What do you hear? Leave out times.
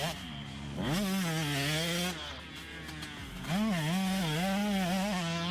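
2018 Husqvarna TC125's 125cc two-stroke engine being ridden hard. Its high-pitched note climbs and drops over and over as the throttle is opened and shut through the corners, with a few sharp climbs.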